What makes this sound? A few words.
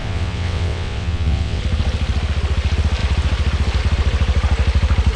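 motorcycle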